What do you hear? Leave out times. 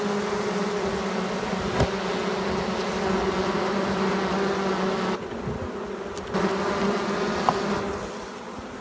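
A swarm of honey bees buzzing close to the microphone, a steady hum with overtones.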